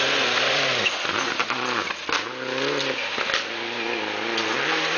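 Rally car engine revving hard on a gravel hillclimb stage, its pitch climbing and dropping again and again as it shifts and lifts off the throttle. A couple of sharp cracks sound about two and three and a half seconds in.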